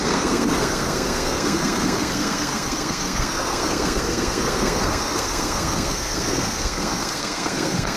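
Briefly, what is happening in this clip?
Fast river rapids rushing close to the microphone, with wind buffeting the microphone.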